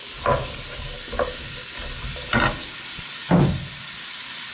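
Diced onion freshly added to hot oil sizzling faintly in a stainless steel pot, while a wooden spoon stirs it with four sharp knocks against the pot, the loudest about three and a half seconds in.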